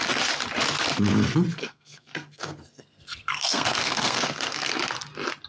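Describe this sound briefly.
Lay's barbecue-flavour potato chips being crunched and chewed in the mouth, in irregular bursts of crunching with short pauses between.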